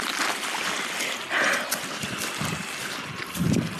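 Small waves lapping on a pebbly lakeshore, a steady soft wash with a few low thumps near the end.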